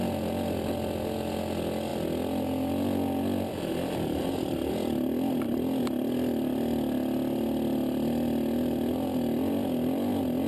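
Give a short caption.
Engine of a Jaguar ATV quad running under way, heard from the rider's seat, its note wavering up and down with the throttle.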